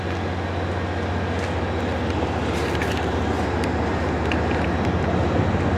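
Steady low mechanical hum under an even rushing noise, growing slowly louder, with a few faint ticks.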